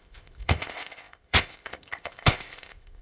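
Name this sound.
sledgehammer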